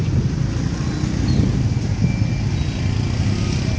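Street traffic: motorbike and small-engine vehicles running past, a steady low rumble.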